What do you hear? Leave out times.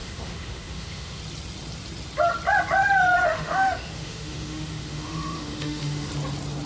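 Oil sizzling steadily as battered squid rings deep-fry in a pan.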